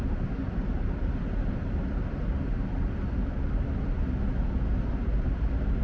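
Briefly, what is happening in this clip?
Road noise heard inside a car on a wet highway: a steady low rumble of tyres and engine with the hiss of tyres on wet pavement, and a few faint ticks.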